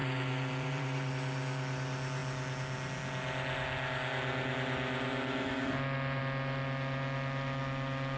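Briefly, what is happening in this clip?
Paramotor trike's engine and propeller running steadily in flight, its pitch shifting a few times.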